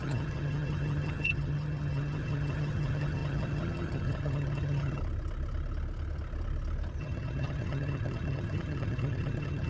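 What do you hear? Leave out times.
Four-wheel-drive engine running at a steady idle.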